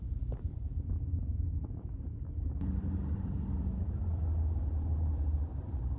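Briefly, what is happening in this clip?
Steady low rumble of a car riding on the road, heard from inside the cabin.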